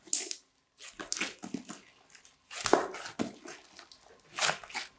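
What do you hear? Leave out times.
Crunchy slime being poked, squeezed and stretched by hand.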